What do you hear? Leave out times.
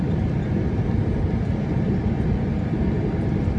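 Steady, loud rumble of an airliner's cabin during its final descent to the runway: engine and airflow noise heard through the fuselage, low-pitched and unchanging.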